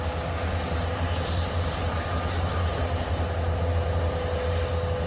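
Two EMD diesel-electric locomotives, an SD70MAC and an SD70ACe with 16-cylinder two-stroke 710 engines, working as rear distributed power on a coal train. They make a steady, loud diesel drone with a constant high tone above it.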